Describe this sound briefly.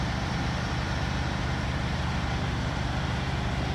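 Commercial mower engines running steadily at a constant speed, close by.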